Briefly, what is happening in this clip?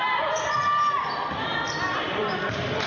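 A basketball bouncing on a hardwood gym floor during play, with players and spectators calling out in a large, echoing gym.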